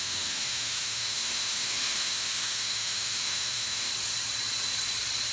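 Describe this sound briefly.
Robotic plasma cutter cutting steel: a loud, steady hiss with a thin high whine.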